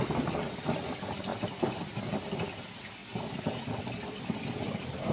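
Rain pattering and dripping during a thunderstorm: a dense crackle of many small drops. A low rumble of thunder starts to swell right at the end.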